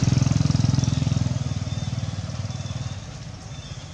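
A small engine running with a fast, even pulse, loud at first and fading away over about three and a half seconds.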